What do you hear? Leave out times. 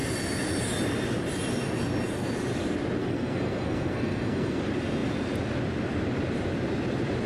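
CSX double-stack intermodal freight train rolling past with a steady rumble of wheels on rail.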